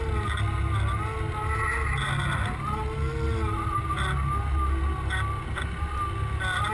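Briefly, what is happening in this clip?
Boat motor heard underwater through a towed camera housing: a steady drone over a low rumble.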